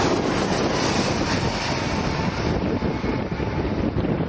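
Boeing 757's jet engines at takeoff power as the airliner climbs away, a loud rushing noise whose hiss fades over the second half, with wind buffeting the microphone.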